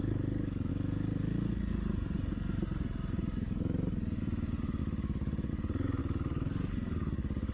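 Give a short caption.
Kawasaki KLX300R dirt bike's single-cylinder four-stroke engine running under way on a dirt trail, its revs shifting up and down with the throttle.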